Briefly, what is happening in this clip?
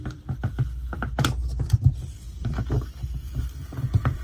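Paper stickers being peeled up and pressed down on planner pages by hand: faint, irregular paper rustling and scratching with small clicks and taps.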